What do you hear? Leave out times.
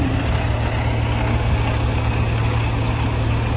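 Mercedes Actros 3240 tipper lorry's diesel engine running steadily while the steel tipper body lowers onto the chassis.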